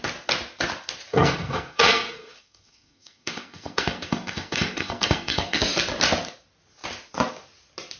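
A deck of tarot cards being shuffled by hand and a card dealt onto the table: quick papery flicks and taps, with a short pause about two and a half seconds in, then a dense stretch of rapid shuffling through the middle.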